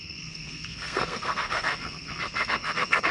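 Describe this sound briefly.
Foaming cleaner being sprayed onto a motorcycle engine's aluminium cases and scrubbed by hand.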